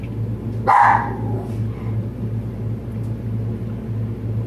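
A pet dog barks once, a short loud bark about a second in, over a steady low hum.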